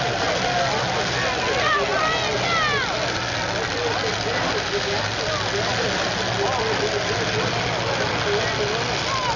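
Demolition derby cars' engines running as the wrecked cars push against one another, a steady engine drone under a crowd's constant din of voices and shouts.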